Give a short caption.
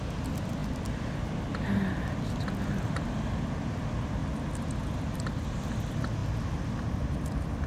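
A steady low rumble, with faint scattered clicks and ticks over it.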